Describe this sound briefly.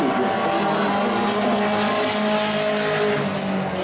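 A pack of short-track race trucks running at full throttle. Several engines are heard at once, their notes rising and falling as the trucks pass and go into the turn.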